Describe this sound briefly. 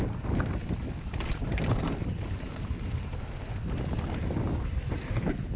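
Wind buffeting the microphone of an action camera over the rumble and irregular clatter of a mountain bike riding fast down a rough dirt trail, its tyres running over dirt and stones.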